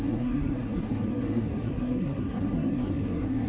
neue maastrichter, backyard - neue maas, abluft / exhaust
22.04.2009 21:00 abluft der tiefgarage, exhaust of the basement garage.